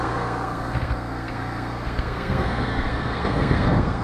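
An engine running steadily with an even low hum, with a few faint light knocks over it.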